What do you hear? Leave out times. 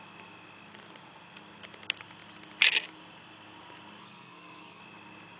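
Camcorder handling noise over the camera's own steady faint hum.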